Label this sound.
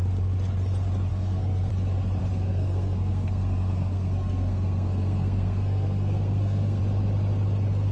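aircraft engine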